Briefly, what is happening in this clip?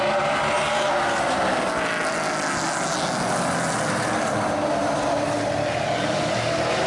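A pack of short-track stock cars racing at full throttle, several engines blending together. Their pitch rises and falls as the cars accelerate, lift and pass.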